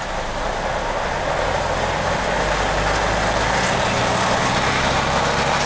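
HGV's diesel engine pulling the truck round slowly at low speed, heard inside the cab; the engine note rises a little and grows louder as it pulls.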